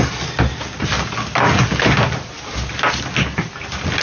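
Rummaging for a guitar cable: a series of irregular knocks and clicks as objects are moved around and handled, the loudest about one and a half seconds in.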